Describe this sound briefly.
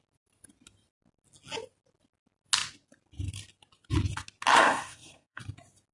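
A sheet of paper being folded and creased by hand: short, intermittent crinkles and rustles.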